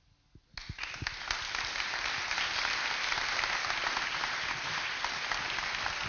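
Audience applauding, starting about half a second in after a brief hush and easing slightly near the end.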